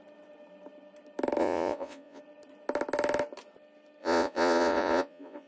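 Steel pin punch struck with a mallet, driving a pin into a Glock polymer frame: a few short bursts of rapid rattling taps, about a second apart. The pin is going in harder than expected.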